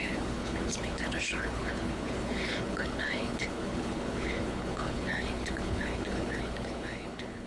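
Soft, faint whispering with small mouth clicks, close to the microphone, trailing off near the end.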